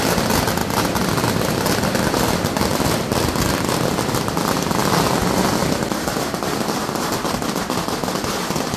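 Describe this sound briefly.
A long string of red Chinese firecrackers going off in a dense, unbroken rapid crackle.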